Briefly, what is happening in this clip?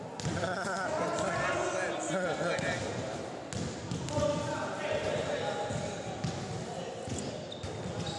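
Basketball bouncing and being dribbled on a hardwood gym floor, mixed with players' voices, echoing in a large gymnasium.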